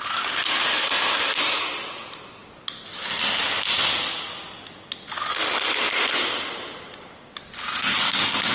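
Small DC gear motors of a two-wheeled robot car running in four bursts of about two seconds each as it drives and spins on tile. Each burst starts abruptly and dies away, with clicks and ticks while it moves.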